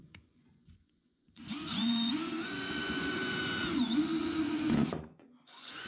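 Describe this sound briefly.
Power drill boring a hole through thin sheet metal. First a few knocks as the sheet is handled on the bench.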